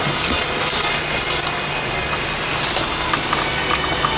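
Cabin noise of a moving vehicle: a steady low rumble from the road and engine, with a few small clicks and knocks.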